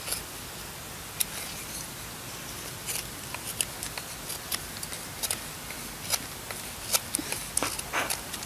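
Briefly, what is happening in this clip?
Bark River Bravo 1.5 knife shaving wood as a bow-drill spindle is whittled to a point: faint, irregular short scraping clicks of the blade cutting into the stick.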